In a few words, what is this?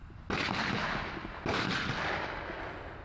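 shotgun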